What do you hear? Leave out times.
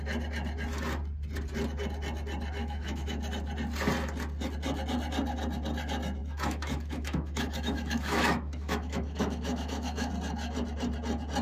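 Rough, rasping scraping as rust is cleaned off the parts of a seized water pump, a long run of irregular strokes over a steady low hum.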